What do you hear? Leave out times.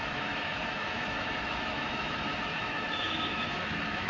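CNC milling machine's spindle and end mill cutting a slot in a metal ring, a steady machining whine with several held tones.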